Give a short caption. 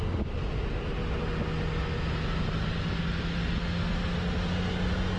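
Yamaha XSR900's inline three-cylinder engine running through its stock exhaust while riding, the note climbing and falling away as the throttle opens and closes, under heavy wind rush on the microphone.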